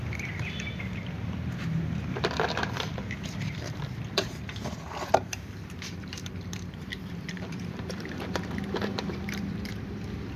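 A cat chewing dry kibble: irregular crisp crunches and clicks.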